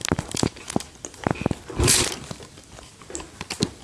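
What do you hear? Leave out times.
Quick hard-plastic clicks and rattles as a canister vacuum's hose handle is worked against the wand's push-button lock.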